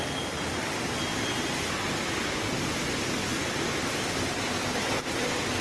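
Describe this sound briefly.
Steady, even rushing noise of an automatic popcorn processing line running.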